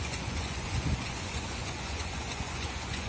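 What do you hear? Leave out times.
Paddlewheel aerators on a shrimp pond churning the water, a steady rain-like rush of splashing.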